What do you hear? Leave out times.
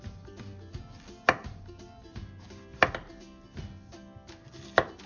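Chef's knife slicing a Korean zucchini into rounds on a wooden cutting board.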